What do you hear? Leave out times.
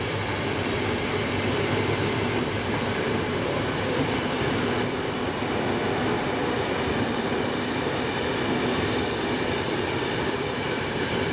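Italian passenger and couchette coaches rolling steadily through a station, a continuous rumble of wheels on rail with thin high wheel squeal over it.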